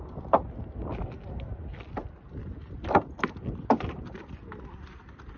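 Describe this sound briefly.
A horse's hooves and a person's boots crunching on rocky gravel and knocking on a wooden plank bridge as the horse is led across, with scattered sharp knocks throughout.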